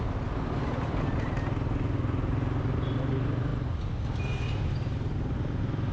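Motorcycle riding at a steady speed: the engine running with a steady low hum, mixed with wind and road noise.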